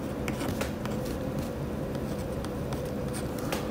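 A Fisher Bullet Space Pen with a Zebra G-301 gel refill writing on a paper pad: faint, light scratches and ticks as the tip strokes and lifts, over a faint steady hum.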